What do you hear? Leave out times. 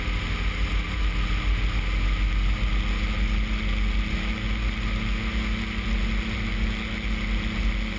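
Flexwing microlight trike's engine running steadily in flight, with wind rushing over the microphone as a heavy low rumble.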